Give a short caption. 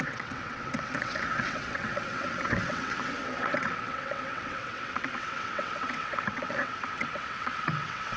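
Road traffic idling and creeping at an intersection: steady traffic noise with a constant high-pitched whine and scattered light clicks.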